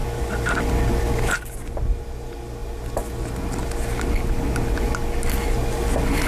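Small plastic clicks and handling noise as a Figma action figure's hand is worked off its joint peg, a few sharp clicks spaced over several seconds, over a steady low rumble and hum.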